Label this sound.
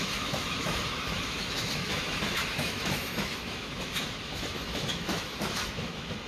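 train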